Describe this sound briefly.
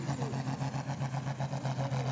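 Diesel engine of a 4.5-tonne sport-class pulling tractor running flat out under load while it drags the weight-transfer sled down the track: a steady, loud, deep drone held throughout.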